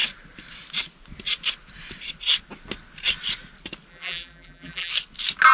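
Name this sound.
scraping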